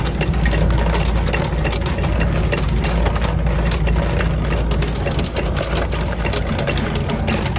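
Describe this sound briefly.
Pachinko machine being played.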